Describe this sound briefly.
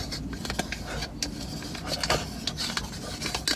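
Chopsticks clicking and scraping against a porcelain rice bowl as food is shovelled from the tipped-up bowl into the mouth, with the mouth noises of eating between the clicks.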